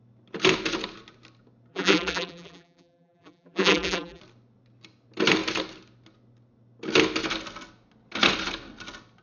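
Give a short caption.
Toshiba BW-2112 Japanese index typewriter printing characters one at a time.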